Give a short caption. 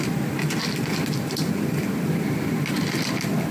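Two cats crunching dry kibble from plastic bowls: irregular small crunches and clicks over a low steady hum.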